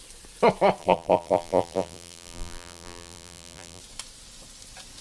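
Meatballs and onions sizzling in a heavy pan, still frying on the pan's stored heat with the burner turned off. About half a second in, a person lets out a quick run of six or seven short vocal bursts, then only the sizzle remains.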